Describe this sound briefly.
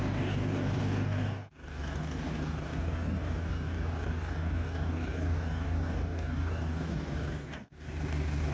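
Telehandler diesel engine running steadily at a low, even note, with two short sudden breaks in the sound.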